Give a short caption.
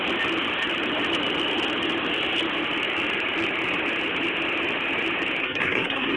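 Steady engine and road noise of a moving vehicle, with a constant drone running under it.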